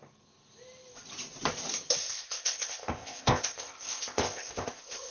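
Clattering and knocking of a raised cot-style dog bed's frame against a hard floor as an English bulldog scrabbles on it and tips it over, picked up by a home security camera's microphone. The knocks come in a quick irregular run, the loudest about two and three and a half seconds in.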